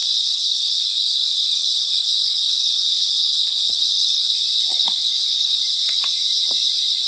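Insects chirping in a steady, unbroken high-pitched chorus, with a few faint ticks in the second half.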